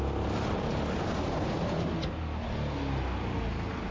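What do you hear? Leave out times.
Small outboard motor on an aluminium dinghy running steadily as it pushes the boat up a shallow, gravel-bottomed creek.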